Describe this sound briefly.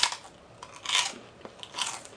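Chewing a crunchy puffed rice cake.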